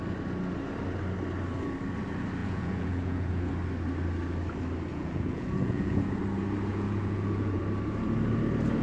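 Small fishing boat's engine running steadily, a low hum that rises a little in pitch about five and a half seconds in.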